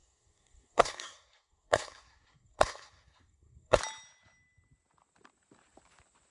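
.22 rimfire pistol firing four shots about a second apart at steel targets. Each crack is followed by the brief ring of a steel plate being hit.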